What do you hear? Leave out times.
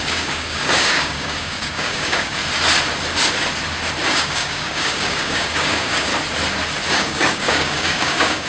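Rustling and crinkling of a disposable fluid-impervious isolation gown as it is pulled on over the shoulders and its ties are fastened, coming in irregular bursts.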